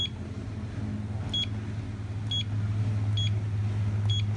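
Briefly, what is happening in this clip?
Rio Salon Laser hair removal unit's control panel beeping at each button press.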